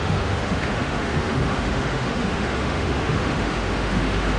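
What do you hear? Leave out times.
Steady rain falling on wet pavement and grass: an even hiss of drops. A low hum comes and goes underneath it.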